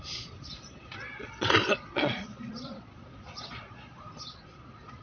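A loud, rough, cough-like burst about one and a half seconds in, followed by a shorter second one. Small birds chirp briefly and repeatedly in the background.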